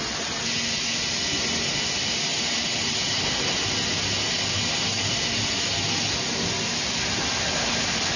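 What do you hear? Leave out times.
Circular-saw edger (refiladeira) with automatic outfeed running: a steady, loud hiss of machinery.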